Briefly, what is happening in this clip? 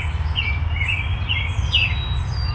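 Small birds chirping continuously, many quick chirps overlapping, over a steady low hum.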